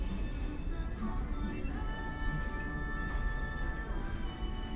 Minquan West Road - in the MRT Station